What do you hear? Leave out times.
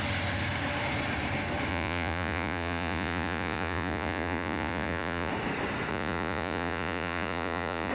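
Amtrak passenger train accelerating out of a station, its Superliner bilevel cars rolling past on steel wheels, with the diesel locomotives' rumble pulling away.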